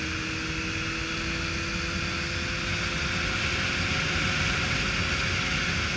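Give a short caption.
Motorcycle cruising on the road: the engine runs at a steady speed.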